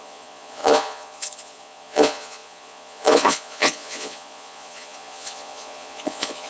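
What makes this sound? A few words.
hatchet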